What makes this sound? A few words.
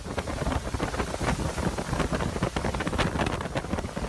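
wind and rain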